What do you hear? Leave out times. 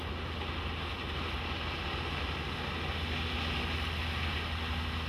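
Suzuki 175 hp four-stroke outboard pushing a walkaround fishing boat under way: a steady low engine drone over the hiss of the hull through the water and wind on the microphone.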